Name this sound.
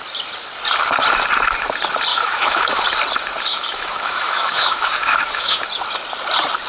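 fish splashing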